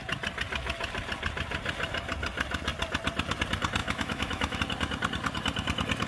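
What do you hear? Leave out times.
Kubota RT140 walking tractor's single-cylinder diesel engine running with a rapid, even knock.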